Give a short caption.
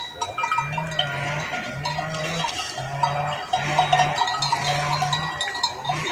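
Cowbells on walking cows clanking. Several bells at different pitches ring over one another.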